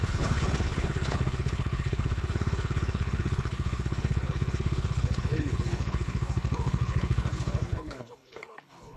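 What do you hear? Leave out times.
Motorcycle engine running steadily as the bike is ridden along a road, with a steady low rumble.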